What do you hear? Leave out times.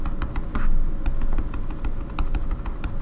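A stylus tapping and scratching out short dashes on a drawing tablet: light, rapid, irregular clicks, over a faint steady hum.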